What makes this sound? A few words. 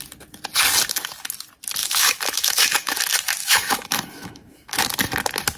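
card pack wrapper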